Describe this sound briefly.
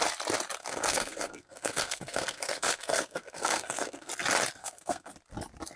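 Plastic packaging crinkling and rustling in the hands: a clear bag holding strip packets of diamond painting drills being handled and unwrapped.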